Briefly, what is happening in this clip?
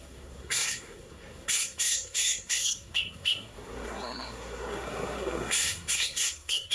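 Grey-cheeked bulbul (cucak jenggot) calling in a rapid series of sharp, harsh clipped notes, some with short whistled slurs in quick pairs.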